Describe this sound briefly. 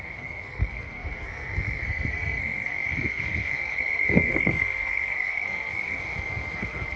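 A chorus of frogs trilling continuously on one high, steady pitch, several callers overlapping and taking over from one another. A few low thuds stand out now and then.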